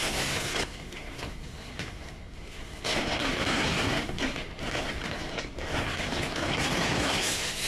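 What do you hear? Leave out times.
Thin plastic carrier bags crinkling and rustling in several spells as they are handled, filled and their handles knotted.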